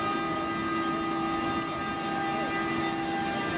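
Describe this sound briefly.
Bombardier TRAXX class 185 electric locomotive running slowly past at the head of a freight train, its traction equipment giving a steady hum of several held tones over rolling noise.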